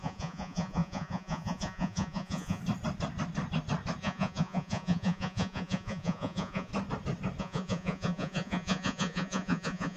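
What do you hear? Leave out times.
Steam locomotive working a passenger train.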